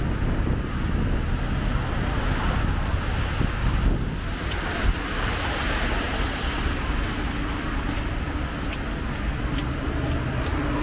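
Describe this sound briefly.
Steady road traffic: cars driving along a rain-wet multi-lane city street, swelling a little as vehicles pass.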